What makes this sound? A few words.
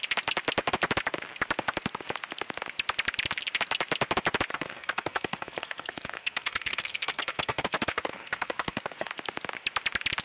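bat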